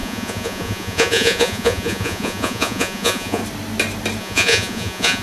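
A metal spoon clinking and scraping against a stainless steel jug as its contents are spooned out into small plastic tubs. The irregular light clicks start about half a second in, over a low steady hum.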